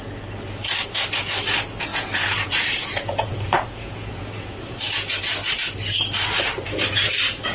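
A kitchen knife slicing peeled eggplant lengthwise into long slices: two runs of quick scraping strokes, with a single sharp tap about three and a half seconds in.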